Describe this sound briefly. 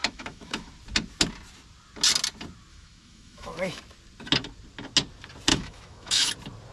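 Irregular metallic clicks and knocks from a hand tool working on a car's power window motor and regulator inside the open door shell.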